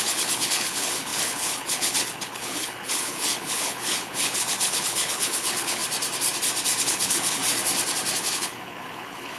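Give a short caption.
Flat hog-bristle brush scrubbing oil paint onto paper in short separate strokes.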